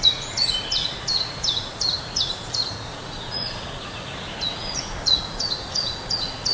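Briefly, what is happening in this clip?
Forest songbirds singing.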